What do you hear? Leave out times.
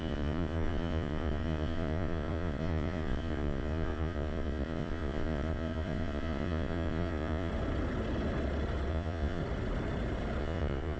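Arrma Kraton 6S electric RC car at speed, heard from a camera mounted on it: the brushless motor and drivetrain whine over a loud rush of tyre and wind noise.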